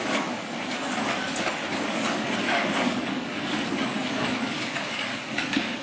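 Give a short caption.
Floodwater rushing hard in a torrent, with a steady stream of knocks and cracks from a boat hull and debris being swept and smashed along in it.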